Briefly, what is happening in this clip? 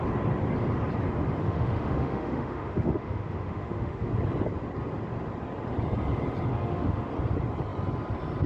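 Fire engine's diesel engine running as the truck drives along and passes close, a steady heavy rumble.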